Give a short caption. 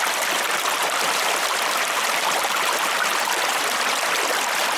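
Aquarium water trickling and bubbling: a steady, even trickle with many faint pops of bubbles.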